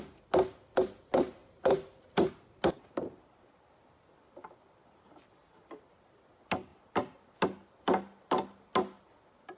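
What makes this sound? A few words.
bamboo chopping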